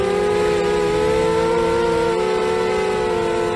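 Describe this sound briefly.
A 250-size racing quadcopter's motors and propellers whining, the pitch wavering with throttle, heard from the onboard camera.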